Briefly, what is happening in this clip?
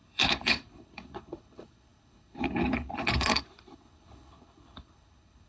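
Wooden toy train engine and wooden track pieces being handled on a tabletop: short rolling and clattering noises of wood on wood.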